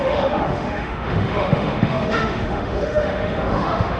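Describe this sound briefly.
Soccer balls being kicked and bouncing off a hardwood gym floor, with young children's voices calling out, all echoing in a large gymnasium.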